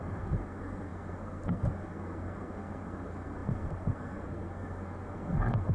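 Steady microphone hiss with a low hum, broken by a few sharp clicks and knocks a second or two apart. The loudest comes about one and a half seconds in, and a cluster follows near the end. These are computer mouse clicks and desk handling as the slideshow is exited.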